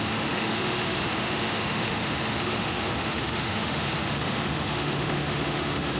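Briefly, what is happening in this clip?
Light aircraft's piston engine and propeller running steadily in flight, heard from inside the cabin as a loud, even drone.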